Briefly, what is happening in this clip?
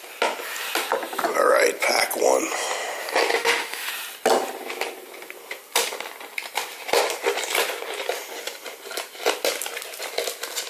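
Hands handling a cardboard trading-card box and its wrapped card packs: scraping and light knocks of cardboard, with pack wrappers crinkling and being torn open, in irregular short bursts.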